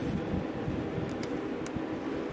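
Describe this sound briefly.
A pack of mountain bikes rolling together on asphalt, heard from a bike-mounted camera, with indistinct voices of riders and spectators around and a few short clicks.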